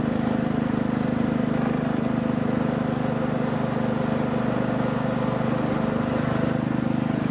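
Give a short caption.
Steady mechanical running noise of a miniature ride-on railway train, heard from aboard, with a humming drone that shifts pitch a couple of times.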